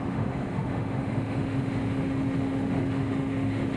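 Truck engine idling steadily, with a constant hum over the rumble.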